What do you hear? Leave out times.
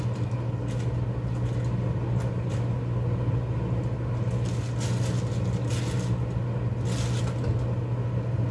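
A steady low hum.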